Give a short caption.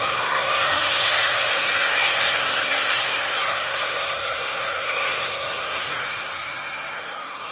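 Turbine-powered radio-controlled scale EC135 model helicopter running, with a steady high turbine whine over the rush of the spinning rotor.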